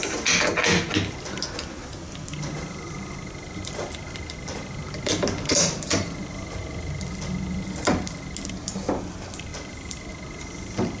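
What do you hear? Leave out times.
Metal clicks, scrapes and rattles of hedge trimmer blade bars, gearbox parts and hand tools being handled and fitted.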